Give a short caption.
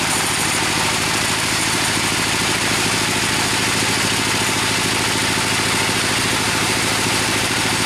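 Band sawmill running steadily as its blade rips lengthwise through a large gmelina (white teak) log. It is one unbroken machine drone with a hiss of sawing spread high up.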